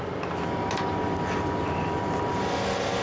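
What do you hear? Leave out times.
The fire tanker's engine and pump run with a steady hum.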